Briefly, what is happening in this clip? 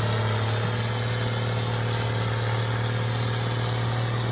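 A motor running with a steady low drone.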